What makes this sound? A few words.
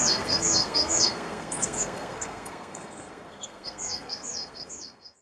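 songbird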